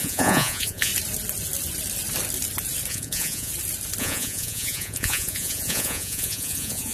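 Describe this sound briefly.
Water running from an outdoor tap while a man splashes it on his face to wash.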